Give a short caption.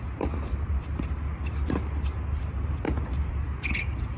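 Tennis rally on a hard court.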